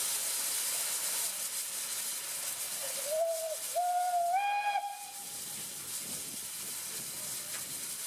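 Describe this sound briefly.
Steam locomotive hissing steadily as steam blows off.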